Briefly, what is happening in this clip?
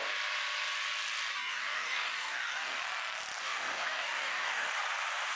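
Pack of IMCA Hobby Stock race cars running flat out around a dirt oval, engine sound loud and continuous.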